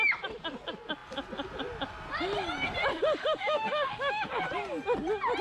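Girls laughing hard in quick repeated bursts, several voices overlapping, the laughter growing busier about halfway through.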